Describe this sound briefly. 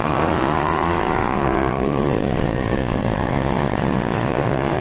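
Air-cooled single-cylinder pit bike engine at racing speed, heard on board. The revs climb and drop over and over as the rider shifts gears and brakes for corners.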